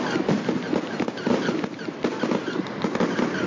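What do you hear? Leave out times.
Aerial fireworks going off in rapid succession: a dense, unbroken run of bangs and crackling from bursting shells.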